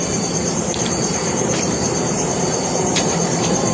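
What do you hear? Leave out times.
A cricket trilling steadily in a fast, even pulse over a steady low rumble, with a few sharp clicks from people eating.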